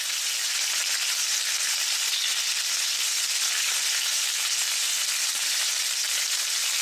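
Sooji halwa mixture of semolina, ghee and raisins sizzling and bubbling hard in a frying pan. It is a steady, dense hiss that builds over the first second and cuts off suddenly at the end.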